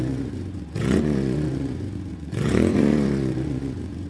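Motorcycle engine revved three times, each rev climbing quickly and then sinking back slowly.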